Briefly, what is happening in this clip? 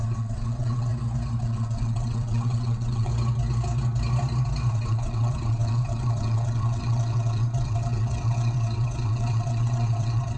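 Ford 351 Cleveland V8 running at low revs through dual Flowmaster Super 44 mufflers: a steady, deep exhaust rumble that grows gradually louder as the car comes close, ending right behind the tailpipes.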